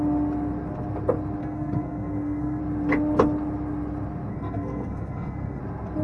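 Case IH tractor running, heard from inside its cab, a steady engine hum with a few sharp knocks and rattles, the loudest two close together about three seconds in.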